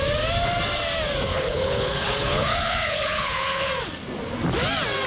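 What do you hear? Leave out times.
Brushless motors and three-blade props of an FPV freestyle quadcopter (Lumenier 2206 2450kv motors on an FT210 frame), heard from its onboard GoPro: a whine whose pitch rises and falls with throttle, over wind rumbling on the microphone.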